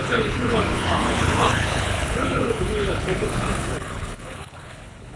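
A motor scooter passes on the street with people talking nearby, and the noise dies away about three and a half seconds in, leaving quieter street ambience.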